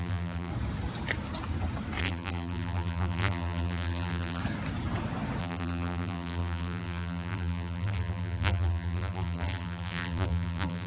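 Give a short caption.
Scattered light clicks and taps of a black plastic pipe fitting being unscrewed and handled by hand at a pipe vise, over a steady low rumble.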